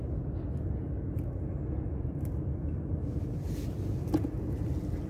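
Steady low drone of a boat engine running, with a few faint clicks as a gill net is handled.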